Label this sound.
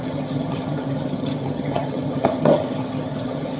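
steel plate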